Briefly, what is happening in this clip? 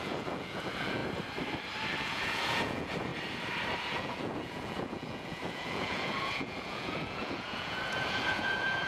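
Airbus A320 jet engines running on the runway with a steady rush of noise.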